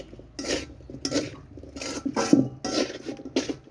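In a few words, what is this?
spatula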